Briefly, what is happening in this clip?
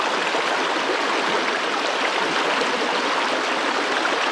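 Shallow stream running over stones and gravel: a steady, even rush of water with no deep rumble.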